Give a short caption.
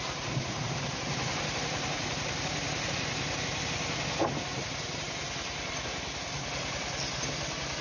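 Homemade bandsaw mill running steadily as its blade saws lengthwise through a teak log, a continuous machine drone with sawing noise.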